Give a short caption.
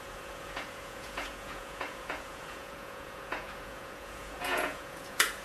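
Scattered light clicks and taps from a plastic squeeze bottle of Mod Podge being handled and squeezed over a sheet of paper.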